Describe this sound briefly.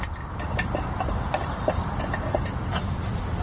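Steady high-pitched chirring of insects.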